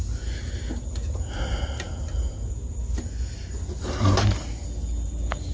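A few small, sharp clicks of hands working the buttons and plug leads of a solar charge controller, over a low steady hum.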